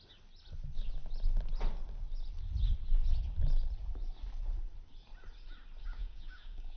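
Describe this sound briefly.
Small birds chirping over and over in a barn.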